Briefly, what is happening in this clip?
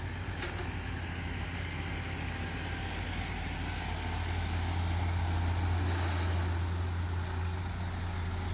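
Komatsu PC200 tracked excavator's diesel engine running steadily.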